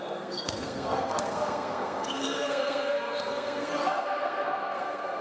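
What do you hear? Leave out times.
Handball bouncing and slapping on a sports-hall floor amid players' shouts, echoing in the large hall.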